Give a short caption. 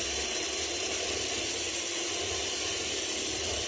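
White electric hand mixer switched on.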